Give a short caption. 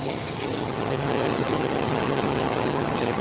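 Hot cooking oil sizzling steadily in a wok with pastel pastries frying.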